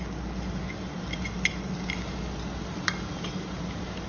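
A few faint, sharp clinks of a small steel bowl knocking against a stainless steel pressure cooker as soaked millet is tipped and tapped out into it, over a steady low hum.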